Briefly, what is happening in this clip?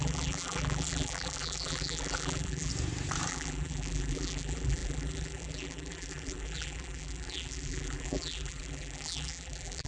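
Light clicks and clinks of small metal motorbike drum-brake parts being handled and wiped clean, coming irregularly.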